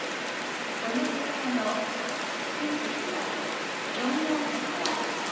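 Steady rain falling, an even hiss, with faint voices underneath.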